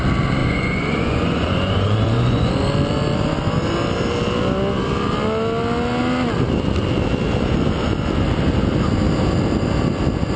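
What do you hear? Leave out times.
Triumph Street Triple RX's 675 cc inline three-cylinder engine running under way and rising in pitch several times as it accelerates, over a constant loud rush of wind on the bike-mounted camera.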